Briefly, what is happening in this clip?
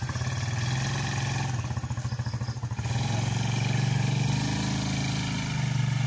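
Cicada calling.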